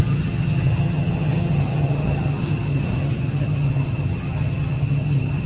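Low rumble of road traffic going by, easing off in the middle and building again near the end, over a steady high-pitched whine.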